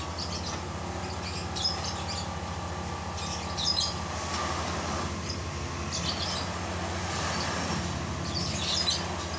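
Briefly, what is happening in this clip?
Plasser & Theurer track tamping machine's engine running steadily.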